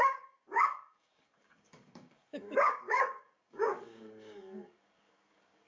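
German shepherd barking at an electric pedestal fan it is seeing for the first time: six short, sharp barks, mostly in quick pairs with pauses between.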